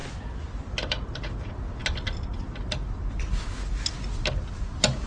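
Scattered short metal clicks and clinks of a socket and breaker bar being handled and fitted onto a car wheel's lug nuts, over a low steady background rumble.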